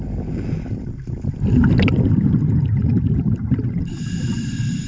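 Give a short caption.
A scuba diver breathing underwater through an Apeks regulator.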